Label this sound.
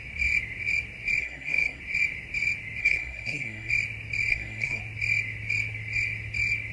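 cricket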